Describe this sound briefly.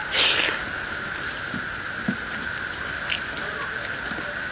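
Crickets chirping steadily in the background.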